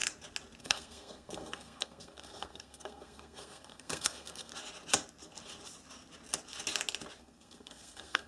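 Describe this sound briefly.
Folded origami paper rustling and crinkling as hands fold, press and tuck paper units together, in irregular crisp rustles and clicks.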